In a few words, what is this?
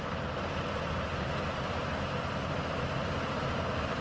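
tractor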